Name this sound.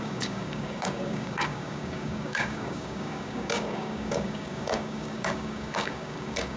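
slime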